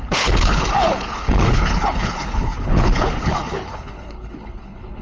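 Car crash heard from inside the crashing car: a sudden loud impact of crunching metal about a third of a second in, then two more heavy impacts about a second and two and a half seconds later, the noise tailing off afterwards.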